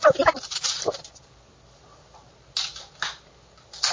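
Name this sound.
marble run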